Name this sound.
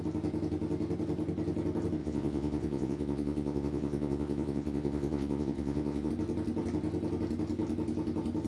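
motorcycle engine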